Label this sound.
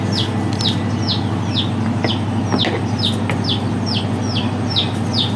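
bird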